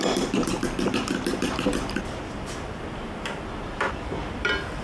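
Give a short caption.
Raw eggs beaten with a utensil in a ceramic bowl.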